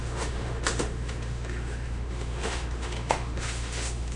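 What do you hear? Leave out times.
Clear plastic shrink wrap being torn and crinkled off a trading-card blaster box, with scattered sharp crackles as the box and packs are handled, over a steady low hum.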